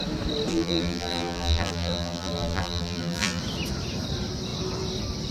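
An insect chirping in a steady, even pulse, about three chirps a second, faint over a low background rumble.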